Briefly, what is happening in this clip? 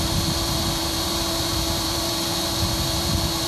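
Cordless drill driving a 3/4-inch self-tapping screw into the RV's metal frame.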